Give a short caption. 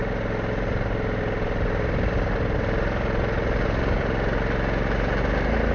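Motorcycle engine running under way, its note stepping up and down a few times, over a steady rushing noise.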